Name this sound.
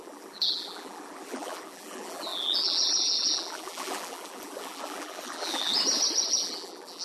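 songbird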